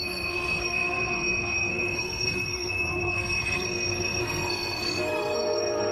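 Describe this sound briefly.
Freight train of steel covered hopper grain cars rolling past at steady speed, its wheels squealing in several sustained high tones over a continuous rumble.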